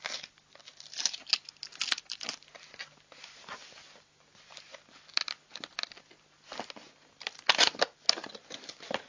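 A cardboard product box being opened by hand: flaps and tuck tab pulled loose, with irregular scraping, crinkling and snapping of cardboard, loudest about seven and a half seconds in.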